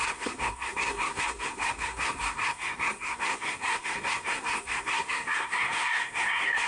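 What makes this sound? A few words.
hand saw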